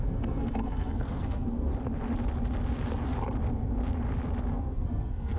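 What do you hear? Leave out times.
Steady wind buffeting on a GoPro Hero 8 Black's microphone from riding a mountain bike at speed on asphalt. Scattered short clicks and rattles from the bike run through it.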